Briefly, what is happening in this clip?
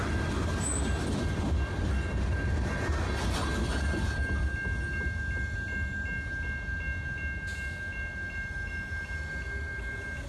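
Freight cars rolling past at a grade crossing: a steady rumble with the clack of wheels over rail joints and a couple of sharp knocks, under a steady high-pitched tone.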